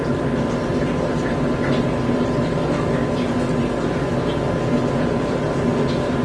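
Steady machine hum with a constant tone, with a few faint scattered ticks.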